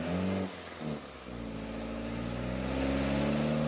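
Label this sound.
diesel engine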